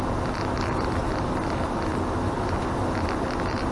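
Steady engine and tyre noise of a moving vehicle, heard from inside the cab while cruising along the road.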